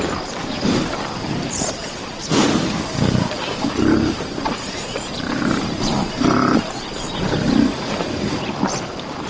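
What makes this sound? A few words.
buffalo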